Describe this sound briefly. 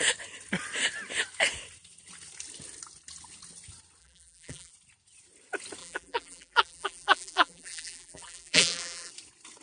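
A jet of water from a hose spraying and splashing onto a horse's head and chest and the wet ground, with irregular sudden splashes.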